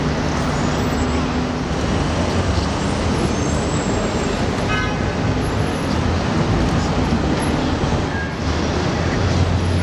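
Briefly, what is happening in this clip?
Busy city street traffic: a steady low rumble of engines under a constant wash of street noise.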